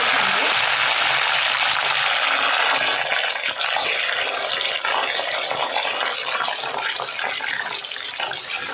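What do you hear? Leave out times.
Chopped vegetables (cauliflower, beans, potato, carrot) go into hot oil in a kadai and sizzle loudly at once.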